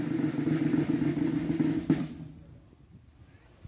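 Snare drums playing a sustained roll, ending with a final stroke about two seconds in, then ringing briefly.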